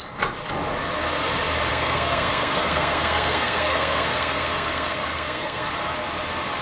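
Two clicks as the door opens, then the steady, very noisy rush of cooling fans from high-performance computing cluster server racks floods in, all the machines working flat out.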